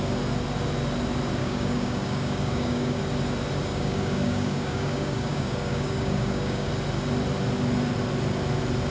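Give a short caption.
Steady machine hum of a stationary MRT train with its doors open: air-conditioning and onboard equipment running, with several steady low tones over an even hiss.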